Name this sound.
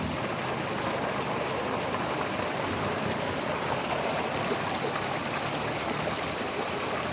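floodwater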